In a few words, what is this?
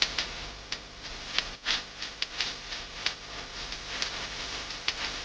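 crackle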